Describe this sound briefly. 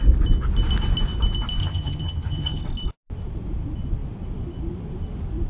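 A tracking dog's collar bell jingling in quick, repeated small rings as the dog moves through grass, over a low rumble.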